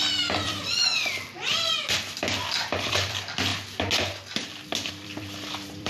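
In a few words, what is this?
cat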